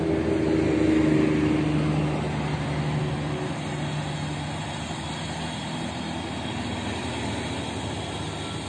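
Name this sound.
truck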